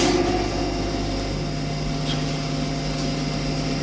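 A steady low electrical hum with hiss, several even tones held together, a lower tone joining in about one and a half seconds in. The echo of a shout dies away at the very start, and there is a faint tick about two seconds in.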